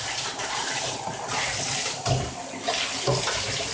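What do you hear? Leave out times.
Water running steadily from a bathtub spout into the tub.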